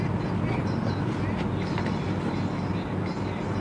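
A pause in speech filled by a steady low hum and background noise, with one faint click about two seconds in.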